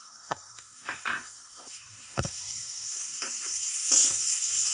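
Chopped garlic and onion frying in melted butter in a frying pan, stirred with a spatula: a few knocks of the spatula against the pan, the loudest about halfway, then a steady sizzle sets in and builds slightly.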